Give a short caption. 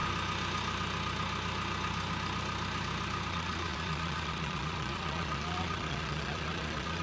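An engine idling steadily.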